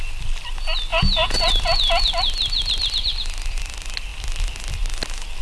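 Turkey yelping: a run of about a dozen short notes, each sliding down in pitch, coming faster toward the end before it stops near the middle.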